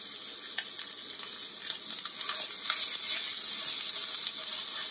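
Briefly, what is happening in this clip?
Ginger-garlic paste, green chillies and whole spices (cumin seeds, cloves, bay leaf) sizzling steadily in hot oil in a stainless steel pan. A metal spatula stirs and scrapes the pan now and then.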